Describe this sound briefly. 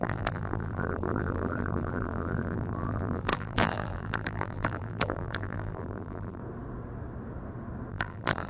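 Skateboard wheels rolling on asphalt, broken by repeated sharp clacks as the board pops, lands and its trucks strike and grind a low metal flat bar, attempt after attempt. A steady low hum runs underneath.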